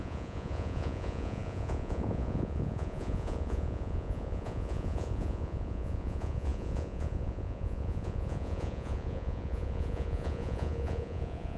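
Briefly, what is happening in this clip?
R188 subway train on an elevated line, approaching and pulling into the station. Its rumble grows steadily louder.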